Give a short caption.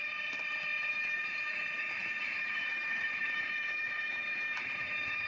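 H0-scale DB class 147 TRAXX AC3 electric locomotive model (Trix 22689) running with its onboard sound decoder playing the electric traction whine through the model's small speaker. The whine is a steady chord of high tones held at one pitch while the train cruises, with a few light clicks as the wheels cross track joints.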